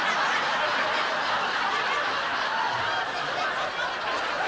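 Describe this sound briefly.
Studio audience laughter: a large crowd laughing, breaking out suddenly and holding at a steady level.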